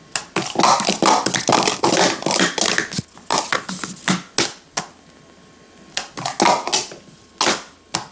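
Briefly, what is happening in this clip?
Plastic sport-stacking cups clacking against each other and the countertop as they are stacked up and down fast, in about four quick runs of rapid clatter with short pauses between.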